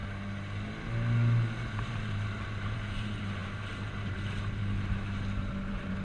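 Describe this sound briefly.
Outboard motor of a small aluminium boat running steadily under way, a low hum with water splashing along the hull.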